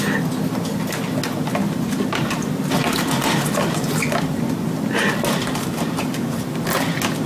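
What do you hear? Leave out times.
A lorikeet and a budgerigar bathing in a small plastic tub of water: light irregular splashes, patter of flicked droplets and sharp ticks as they flap their wings in the water.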